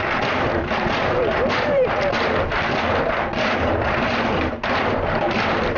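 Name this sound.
fortune sticks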